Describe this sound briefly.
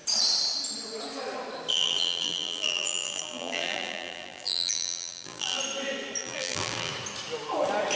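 Live basketball game sound in a reverberant gym: the ball bouncing on the court again and again, with players' indistinct shouting and calls.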